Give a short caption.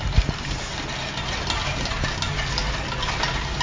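Homemade Stirling engine's wire crankshaft and CD flywheel clicking and knocking quietly as it runs, over a steady low hum.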